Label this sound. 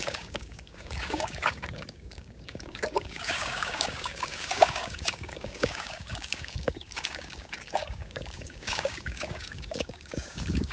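water splashing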